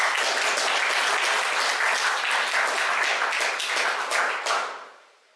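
A small audience applauding, dense clapping that starts suddenly and dies away about four and a half seconds in.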